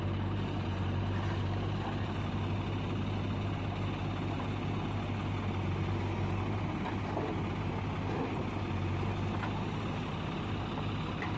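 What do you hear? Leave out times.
JCB 3DX backhoe loader's diesel engine running steadily while the backhoe digs soil.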